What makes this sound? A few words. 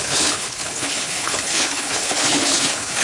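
plastic sack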